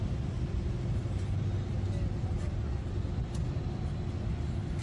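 Low, steady engine rumble of a large truck idling, with a faint steady hum above it and a couple of faint clicks near the end.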